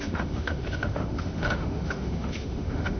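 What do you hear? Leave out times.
Crunching and cracking of a slab of dry white clay being bitten and broken, an irregular string of sharp crunches over a steady low rushing noise.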